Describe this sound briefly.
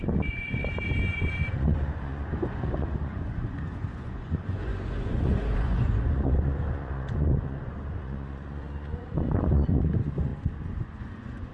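Street traffic.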